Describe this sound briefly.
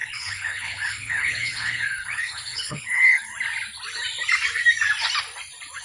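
Many birds calling at once.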